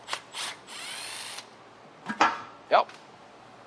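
Electric ratchet running as it spins out an oil pump bolt on a BMW M62TU V8, stopping about one and a half seconds in.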